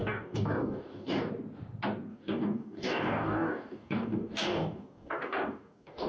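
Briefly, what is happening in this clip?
Table football in play: the ball and rods knock and clack against the players and table in quick, irregular strikes.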